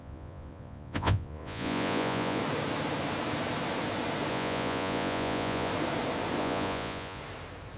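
Pressure-washer wands spraying high-pressure water, a loud steady hiss that starts just after a sharp knock about one and a half seconds in and lasts about five seconds before fading out near the end.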